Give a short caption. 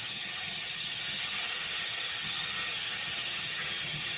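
Close-miked recording of a steam locomotive playing back from a vinyl LP over speakers. After a stylus-drop click.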